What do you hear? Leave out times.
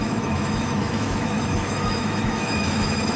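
Biro meat bandsaw running with a steady, many-toned whine as its blade cuts the chine bone off a pork loin.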